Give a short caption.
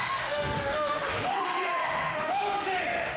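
Basketball dribbling and sneakers squeaking on a hardwood gym floor during play. There are many short squeaks that rise and fall in pitch, with thuds of the ball, echoing in a large gym.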